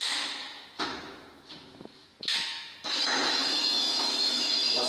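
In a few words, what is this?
stair climber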